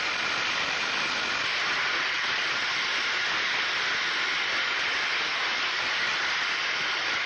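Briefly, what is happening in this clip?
O-gauge model train running along its track, heard from on board.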